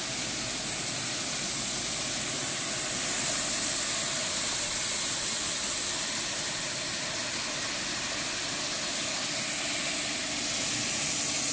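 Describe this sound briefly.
PVC plastic pulverizer line running steadily: the mill, its air conveying and the vibrating sieve make a loud, continuous rushing hiss over a steady low hum.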